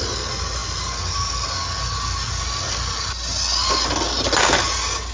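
Small electric motor of a Kyosho First Mini-Z toy RC car whining as it drives, with a faint steady tone. It grows louder about three seconds in, with a short clatter of clicks near the end.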